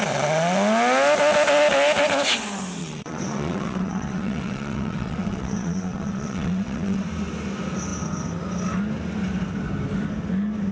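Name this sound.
car engine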